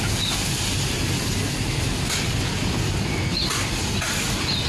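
Reed stalks being chopped with a blade: three sharp cracks, the last two close together, over a steady outdoor background hiss.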